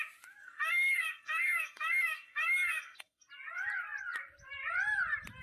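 Indian peafowl calling in a rapid series of short calls, each rising then falling in pitch, about two a second. After a brief pause a little past halfway, the calls go on, overlapping one another, with a faint low rumble beneath.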